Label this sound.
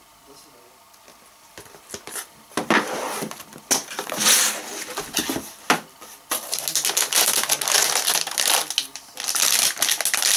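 antistatic bag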